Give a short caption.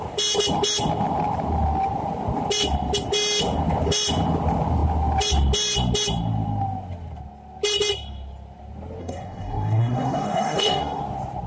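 Propane forklift engine running and revving up and down repeatedly as the truck is driven, with a series of short, sharp hissing or rattling bursts over it.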